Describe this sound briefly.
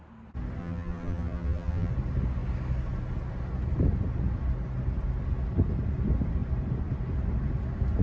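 Car cabin noise while driving: a steady low rumble of engine and tyres, with wind buffeting the microphone in irregular thumps.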